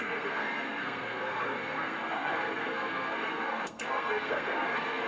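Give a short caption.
A Galaxy CB radio's speaker carrying a loud, garbled transmission.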